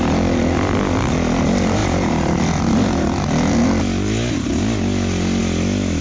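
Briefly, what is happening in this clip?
Dirt bike engine heard close up from the rider's seat, loud, its revs rising and falling constantly as the bike is ridden over rough ground.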